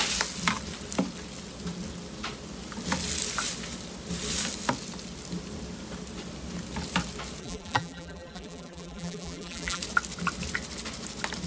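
Sweet almond oil being measured out from a plastic jug into a plastic measuring cup and tipped into a glass measuring jug: scattered light clicks and taps of handling, with brief rustling hisses, over a steady low hum.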